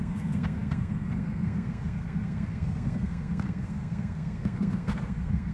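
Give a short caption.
Wind rumbling steadily and low on the microphone, with a few faint clicks.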